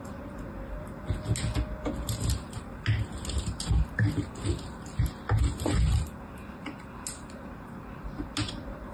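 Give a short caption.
A piece of bar soap rubbed and scraped against a metal box grater: irregular runs of short, crisp scraping strokes and clicks.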